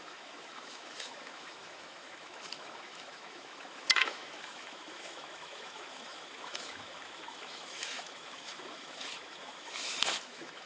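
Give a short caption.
Stream water running steadily, with a few sharp snaps from bark being stripped from thin sticks.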